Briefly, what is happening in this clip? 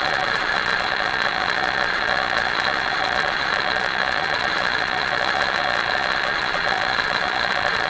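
A steady, unchanging mechanical whir with several constant high tones.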